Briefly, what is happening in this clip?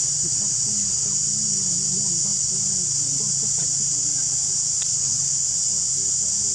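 A chorus of insects in the forest keeps up a steady, unbroken, high-pitched drone.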